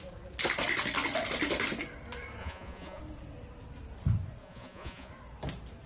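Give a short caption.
Wooden spoon stirring chopped broccoli salad in a glass bowl, scraping and clinking against the glass.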